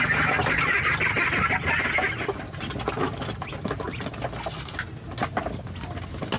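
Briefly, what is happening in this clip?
A flock of domestic ducks quacking loudly together, crowding to be fed.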